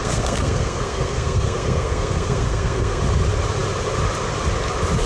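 Steady background noise, a low rumble under a faint hiss, with no clear event standing out.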